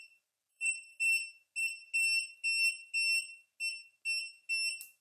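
Elegoo Mercury Plus wash-and-cure station beeping as its touch buttons are pressed: about ten short, high beeps roughly half a second apart, some held a little longer than others, with a small click near the end.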